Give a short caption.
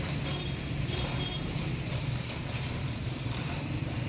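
Street traffic noise: motorcycle and vehicle engines running steadily, with a few short high beeps.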